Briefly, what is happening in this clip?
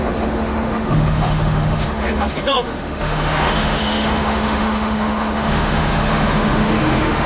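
A heavy vehicle engine running steadily. Its note steps up and down a few times as the revs change.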